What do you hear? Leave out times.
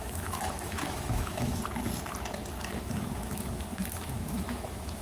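Dog chewing and licking: irregular wet clicks and smacks of mouth and tongue.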